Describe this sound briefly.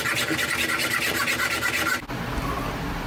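Steel trimmer blade from an Andis Slimline Pro scraped rapidly back and forth on the 1 Minute Blade Modifier to sharpen the dulled cutting edge. The scraping is continuous.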